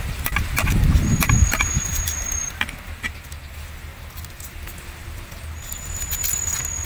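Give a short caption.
Garlic cloves being peeled by hand on a wooden chopping board.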